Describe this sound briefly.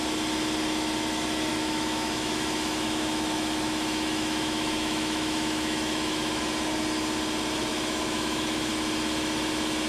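Electric drill running at a steady speed, turning a Rescue Bit reamer bit to drill out a broken cobalt drill bit stuck in a snapped bolt. A continuous motor hum at one even pitch.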